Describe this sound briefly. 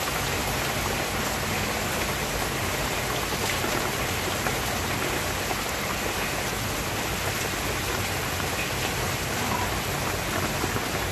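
Steady rain falling, an even hiss with no letup.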